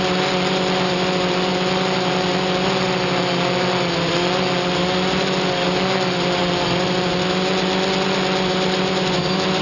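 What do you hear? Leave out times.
DJI Phantom quadcopter's electric motors and propellers running in flight, heard from the camera on the drone itself.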